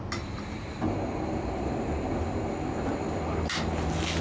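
Shmel-2 petrol primus stove being lit: a dull pop about half a second in, then the burner's steady rushing roar builds and deepens as it catches after preheating. Two sharp clicks come near the end, the first the loudest sound.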